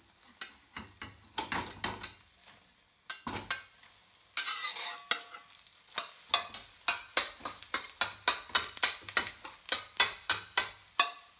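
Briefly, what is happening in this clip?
Metal spatula scraping and knocking against a wok while beaten egg fries and sizzles in oil, the strokes coming quicker and louder in the last part.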